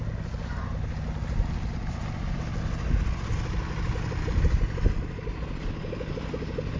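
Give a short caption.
Small wooden river motorboat's engine running as the boat passes on the river: a steady low rumble.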